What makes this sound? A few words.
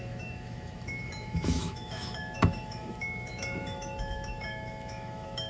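chimes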